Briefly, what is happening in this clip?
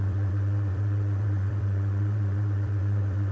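Electric transformer humming steadily: a low mains hum with fainter higher overtones, unchanging throughout.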